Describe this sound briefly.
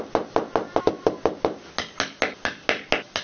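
A small leatherworking hammer tapping a glued leather strap piece down onto a leather panel.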